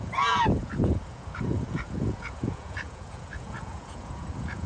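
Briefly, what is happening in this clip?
White Chinese geese honking.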